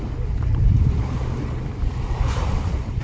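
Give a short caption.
Small sea waves washing onto a rocky, pebbly shore, under a steady low rumble of wind on the microphone.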